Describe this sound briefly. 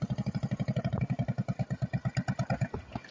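Small engine of a motorized outrigger boat running at speed as the boat comes in.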